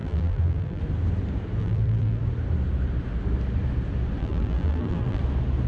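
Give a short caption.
Outdoor urban ambience.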